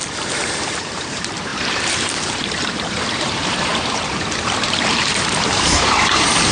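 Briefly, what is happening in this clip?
Water lapping and trickling against the hull of a kayak moving slowly across a lake, a soft steady wash that slowly grows louder.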